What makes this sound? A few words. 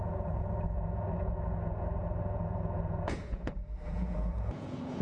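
tank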